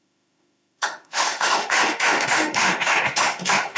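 Hand clapping from a small audience starting about a second in, right after the end of a reading, with quick, fairly even claps at about six a second.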